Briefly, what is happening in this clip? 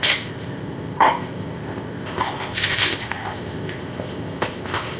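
Kitchen knife knocking on a wooden cutting board as bell peppers are cut, mixed with the clink and clatter of utensils and dishes. The knocks come one by one at irregular times, not as steady chopping.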